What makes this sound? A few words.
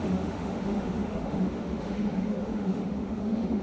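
vehicle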